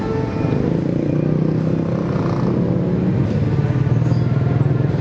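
A motor vehicle's engine running slowly and steadily, its low hum growing stronger about a second in, amid street noise.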